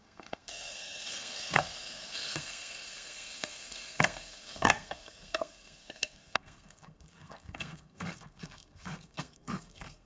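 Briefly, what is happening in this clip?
Food-prep handling sounds: a wooden spatula scraping and pressing steamed kabocha through a metal mesh sieve, with many sharp taps and knocks against the sieve and bowl.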